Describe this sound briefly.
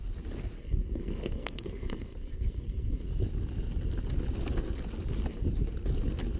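Wind buffeting an action camera's microphone on a mountain bike riding a dirt trail, over the steady low rumble of the tyres on rough ground, with a few sharp clicks and rattles from the bike.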